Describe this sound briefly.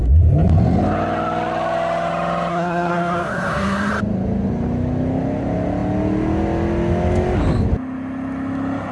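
Ford Crown Victoria's 4.6-litre V8 engine accelerating.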